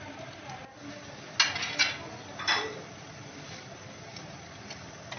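Spinach pakoras deep-frying in hot oil in an aluminium kadai, a steady sizzle. Around one and a half seconds in, three sharp metal clinks ring out as a slotted spoon strikes the pan.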